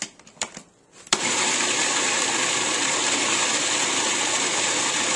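Cuisinart Pro Classic food processor: a few plastic clicks as the lid is fitted, then about a second and a half in the motor switches on with a sharp click and runs steadily, puréeing a thick roasted eggplant and red pepper dip.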